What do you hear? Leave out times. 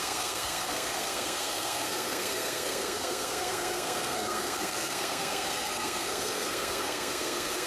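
Hand-held hair dryer running steadily, blowing air through damp hair as it is dried and styled by hand.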